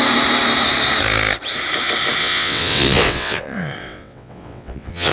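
Cordless drill driving a hole saw through asphalt roof shingles and sheathing, running steadily with a whine, pausing briefly about a second in, then cutting again until it stops about three seconds in.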